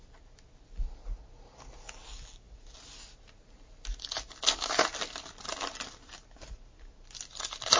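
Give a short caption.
Trading-card packs being opened by hand.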